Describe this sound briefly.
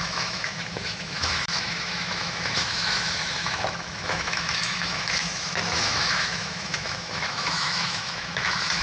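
Crab pieces cooking in onion-tomato masala in a pan, sizzling faintly, with scattered scrapes and knocks of a spatula stirring them.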